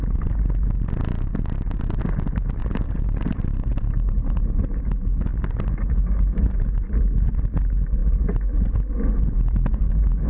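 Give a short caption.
Wind rushing over a helmet-mounted action camera's microphone and a mountain bike rattling and knocking over a dirt and gravel downhill trail at speed.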